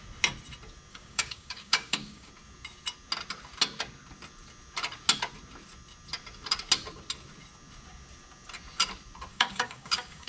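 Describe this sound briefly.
Ratcheting wrench clicking in irregular runs of short strokes as bolts are tightened, with brief pauses between runs.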